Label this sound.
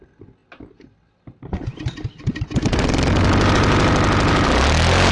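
go-kart engine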